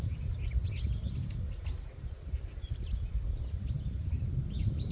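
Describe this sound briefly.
Small birds chirping and twittering, many short calls scattered throughout, over a low, uneven rumbling noise.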